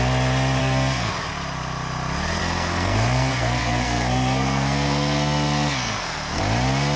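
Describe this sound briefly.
Honda GX35 four-stroke engine on a lawn edger, running on a newly fitted replacement carburettor: revved up and back down about half a dozen times.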